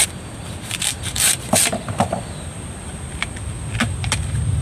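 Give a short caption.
Large knife cutting and stripping the tough outer husk from a fresh bamboo shoot.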